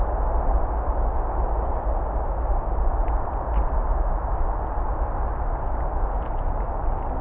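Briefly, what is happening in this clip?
Steady rushing outdoor background noise with a low rumble, like wind on the microphone.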